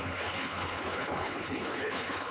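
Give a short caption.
Pool hall room sound over a steady low hum.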